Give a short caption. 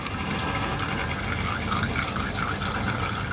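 Used engine oil draining from a scooter engine's drain hole, a steady trickling stream splashing into a catch container.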